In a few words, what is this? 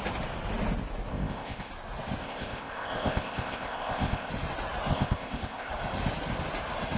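passenger train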